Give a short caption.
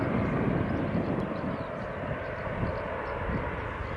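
Airliner engine noise near the airport runway, a broad steady rush that slowly fades as the aircraft moves away. Faint bird chirps sound above it.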